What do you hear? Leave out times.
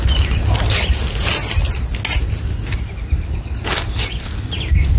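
Small metal RV cam-lock parts being handled: scattered light clicks and clinks.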